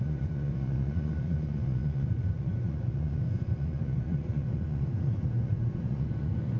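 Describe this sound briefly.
Boeing 737-800's CFM56-7B turbofan engines at takeoff thrust, heard from inside the cabin as a loud, steady rumbling roar with faint whining tones above it, through the takeoff roll and initial climb.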